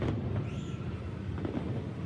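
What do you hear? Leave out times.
Fireworks display going off.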